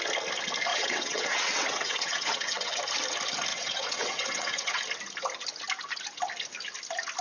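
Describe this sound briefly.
Wine running in a steady splashing stream from an oak barrel into a vessel during gravity racking, drawing the clear wine off its lees.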